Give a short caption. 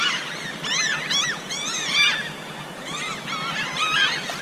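A dense chorus of many wild animals calling at once, short squeaky rising and falling calls overlapping without a break.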